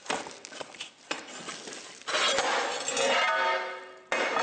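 Large porcelain tiles clinking and scraping against each other as one is pulled from its box. There are a few sharp clicks first, then a long ringing scrape starting a little past two seconds in.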